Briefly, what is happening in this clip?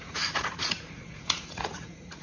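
Pokémon card-pack wrapper being torn open and crinkled by hand, with the cards inside handled: irregular small crackles and rustles that come in several spells.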